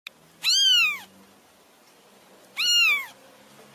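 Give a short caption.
Young kitten mewing.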